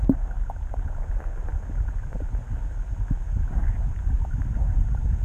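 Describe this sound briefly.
Underwater sound picked up through an action camera's waterproof housing: a steady, muffled low rumble of moving water.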